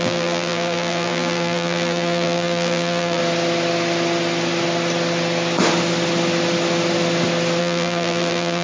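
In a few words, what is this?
torch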